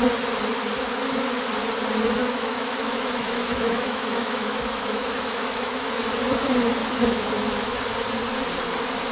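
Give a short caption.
Honey bee swarm buzzing, a steady, even hum of many wingbeats as bees fly off and around the clustered swarm.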